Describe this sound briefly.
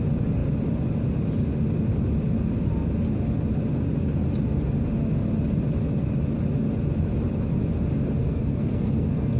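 Steady airliner cabin noise heard from inside the cabin: engine and airflow roar with a faint steady hum, unchanging throughout, as the plane descends toward landing.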